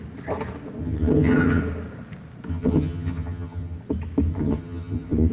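Scattered knocks and low thumps picked up by the lectern microphone as it is handled while the next speaker sets up at the podium, about six separate bumps with the loudest near the start.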